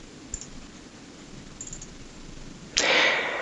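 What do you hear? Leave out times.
A few faint computer mouse clicks over a low steady hiss.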